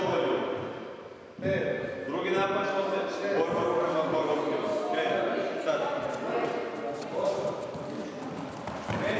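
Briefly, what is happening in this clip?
Boxing training in a large hall.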